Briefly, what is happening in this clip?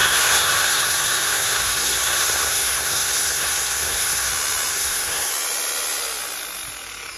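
Small corded Maktec electric drill with a 6 mm chuck, run on its variable-speed trigger.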